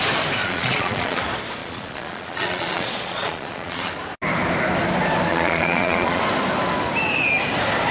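Arrow Dynamics steel looping roller coaster train running along its track, a loud continuous roar of wheels on steel rail. The sound breaks off for an instant about halfway, and riders' screams rise over the roar in the second half.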